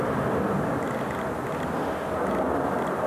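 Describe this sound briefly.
Steady low rumble of distant urban background noise.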